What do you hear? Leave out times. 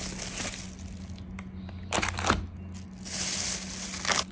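Crinkling and rustling of packaging being handled, in irregular bursts, over a steady low hum.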